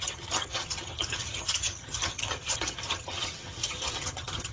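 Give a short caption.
Pigs eating ice cream: irregular smacking and chewing clicks.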